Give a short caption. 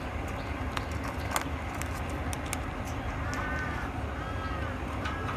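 A bird's short soft calls.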